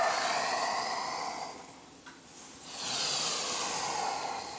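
A man's deep, audible yoga breathing: a long exhale that fades about two seconds in, a brief pause, then a long inhale from about three seconds in.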